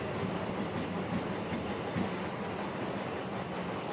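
Steady low mechanical rumble with a constant hum, with a few faint light clicks over it.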